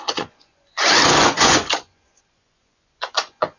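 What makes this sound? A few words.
cordless drill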